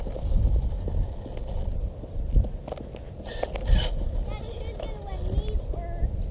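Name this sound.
microphone rumble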